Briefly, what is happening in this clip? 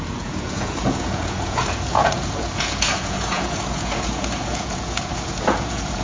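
Water boiling in a stainless steel pot on a gas stove, a steady bubbling hiss.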